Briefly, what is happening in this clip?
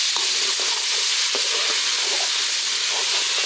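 Food frying in hot oil in a pan, a steady sizzle with occasional knocks of stirring.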